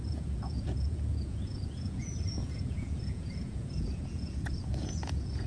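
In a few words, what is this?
insect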